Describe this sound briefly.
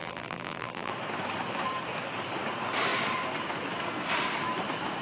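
Narrow-gauge Beyer-Garratt steam locomotive and its train passing close by: a few loud hissing bursts of steam exhaust over a steadily growing rumble and clatter of carriage wheels on the rails.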